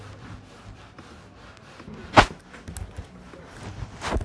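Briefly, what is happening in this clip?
Scattered clicks of computer keyboard keys during typing, irregular and light.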